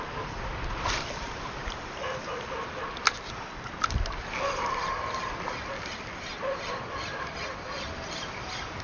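Water sloshing with wind on the microphone, a sharp click about three seconds in and a low thump just after. In the second half a spinning reel is wound in, with faint regular ticking.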